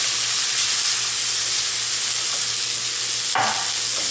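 Salmon fillet frying in butter in a stainless steel skillet, with a steady sizzle. One brief sharp sound stands out about three and a half seconds in.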